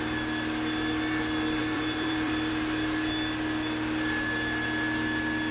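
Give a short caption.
John Deere loader's engine running steadily under way, heard from inside the cab.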